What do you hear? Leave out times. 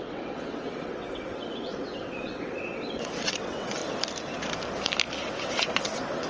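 Small birds chirping over a steady hiss.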